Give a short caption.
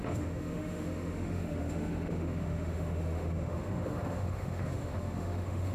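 KATO crawler excavator's diesel engine running steadily while the machine digs mud.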